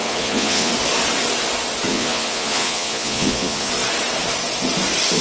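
Boneless mutton pieces with ground spices sizzling steadily in hot oil in an aluminium pot. A wooden spoon stirs and scrapes through them, giving a few light knocks against the pot, as the meat and masala are being fried (bhuna).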